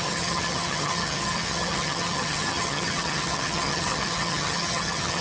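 Electric stand mixer running at full speed with a steady motor hum, its whip beating warm whole eggs and sugar into a foam.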